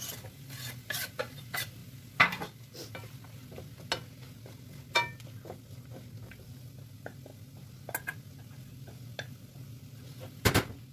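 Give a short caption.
Vegetables frying in a pan.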